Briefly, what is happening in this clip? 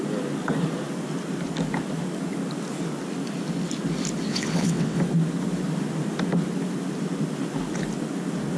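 Sea water lapping against a plastic sit-on-top kayak hull, a steady low rush, with scattered small clicks and knocks.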